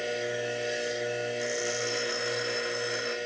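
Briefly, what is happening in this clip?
Bench grinder running with a steady motor hum, a steel fuel injector tip pressed against the grinding wheel in repeated passes.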